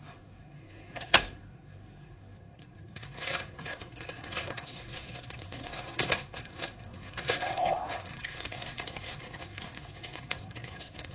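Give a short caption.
Thin plastic crinkling and rustling as it is handled, in irregular crackles.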